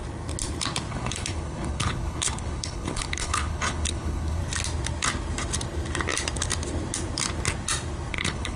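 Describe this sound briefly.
Hook pick and tension wrench working the pins inside a Schlage deadbolt cylinder.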